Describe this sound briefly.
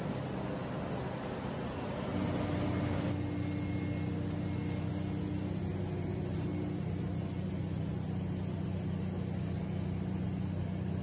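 Large excavator's diesel engine running steadily.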